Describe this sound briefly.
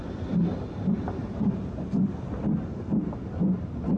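BR Standard Class 4 2-6-0 steam locomotive No. 76017 working a train.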